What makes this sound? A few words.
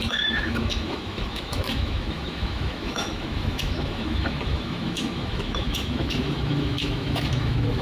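spoon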